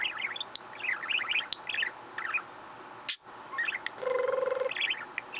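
Budgerigar chattering: fast chirps and warbling notes, with a short buzzy held note a little past the middle and a few sharp clicks.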